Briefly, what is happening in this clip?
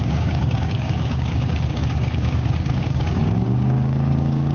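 Drag race car engines idling with a steady low rumble.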